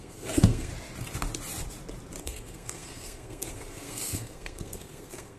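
Cardboard shipping box handled by hand as it is opened: faint rustling and scraping of its flaps with light taps, and one louder bump a little under half a second in.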